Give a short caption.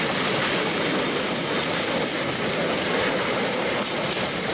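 Passenger carriages of a steam-hauled train rolling past, wheels on the rails with a high squeal from the wheels.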